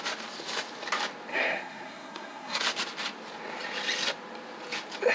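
Soft scrapes and scattered light clicks of a cardboard box of colored pencils being handled, with the pencils shifting inside as one is dug at.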